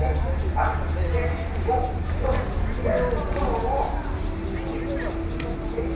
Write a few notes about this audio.
Birdsong, Morning at Park, Many older people are sports and chat, Binaural recordings